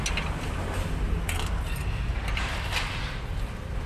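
A few small metal clicks and clinks as a brake chamber caging bolt and a hand tool are handled, over a steady low rumble.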